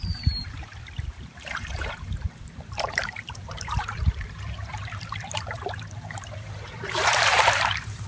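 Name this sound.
waves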